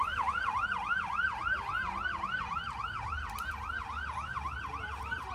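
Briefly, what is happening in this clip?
Emergency vehicle siren in fast yelp mode.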